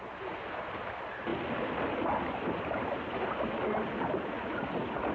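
Water pouring and splashing off a mill's water wheel, a steady rush that grows louder about one and a half seconds in.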